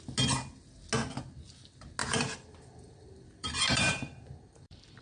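Metal slotted spoon stirring thick curry in a stainless-steel kadai, clinking and scraping against the pan in about four separate strokes. The loudest stroke comes about four seconds in.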